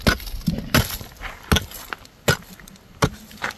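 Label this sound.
chopping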